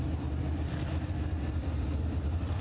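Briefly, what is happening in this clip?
Several 602 crate-engine dirt-track race cars, GM small-block V8s, running hot laps in a continuous engine drone.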